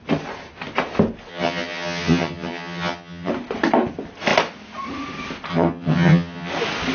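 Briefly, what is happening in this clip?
Cardboard box and polystyrene foam packaging being handled, with scraping, rubbing and repeated knocks as the foam-packed soundbar and subwoofer are lifted out.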